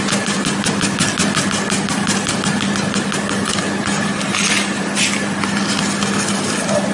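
A metal spoon stirring cocoa powder in a ceramic mug, ticking against the inside of the mug about eight times a second; the ticking stops about three and a half seconds in, followed by a few soft scrapes.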